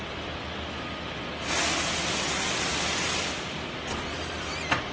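Steady low hum of factory machinery with a constant noise over it. A higher hiss swells in about one and a half seconds in and fades out about two seconds later, and a single sharp click comes near the end.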